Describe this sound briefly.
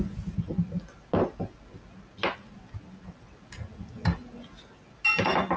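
Scattered small clicks and taps at irregular intervals, about a dozen.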